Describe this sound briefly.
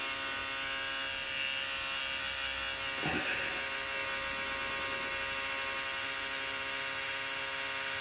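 R1 Wurks 21.5 brushless RC motor spinning steadily on a motor analyzer during a timing reading, with its endbell timing set to 20 degrees: a steady electric whine made of many fine tones.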